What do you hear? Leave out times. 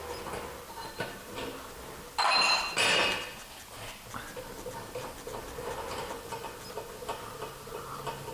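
Metal clanks as a motorcycle cylinder barrel and its steel clamp bar are handled on a boring machine's steel table.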